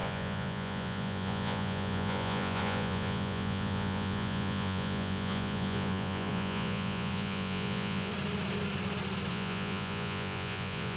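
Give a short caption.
Heavy dump truck's diesel engine running steadily.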